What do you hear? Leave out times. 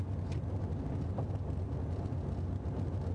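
Subaru car's engine drone and road rumble heard inside the cabin while cruising at a steady speed, with a few faint clicks.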